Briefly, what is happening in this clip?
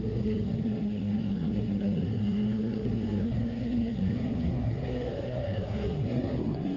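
BMW S 1000 RR's inline-four engine running hard on track, heard close up from a camera mounted on the bike.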